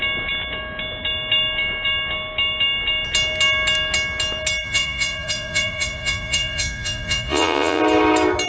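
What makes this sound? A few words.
commuter train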